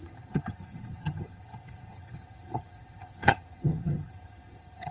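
Scattered clicks from a computer mouse and keyboard, with a few dull knocks, over a faint steady hum.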